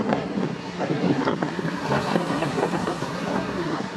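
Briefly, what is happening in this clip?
Wind buffeting a moving camera's microphone, a steady rushing noise with road rumble underneath and frequent small knocks and rattles.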